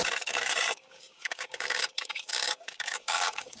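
A hand scraper scraping thick underseal off a classic Mini's rusty steel outer sill. One long scrape is followed by about four short, separate strokes.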